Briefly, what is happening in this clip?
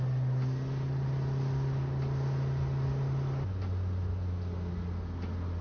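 A small fishing boat's engine running steadily under way, over a rush of wind and water.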